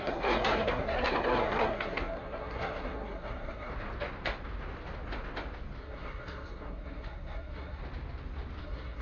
淡水區, New Taipei City - Bicycle
Riding bikes on the wooden floor, MRT trains
Please turn up the volume a little. Binaural recordings, Sony PCM D100+ Soundman OKM II
New Taipei City, Danshui District, 竿蓁林, April 2014